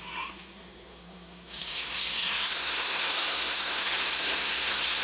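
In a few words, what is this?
frying pan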